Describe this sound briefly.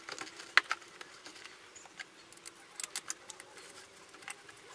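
Scattered light clicks and taps of hands refitting the corrugated air-intake hose onto the gas mixer and turning its hose clamp with a hex key, in two short clusters.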